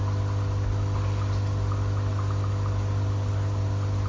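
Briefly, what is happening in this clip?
GEX GF-1 aquarium air pump humming steadily as it drives the air stone, with faint light ticks from the bubbles scattered throughout.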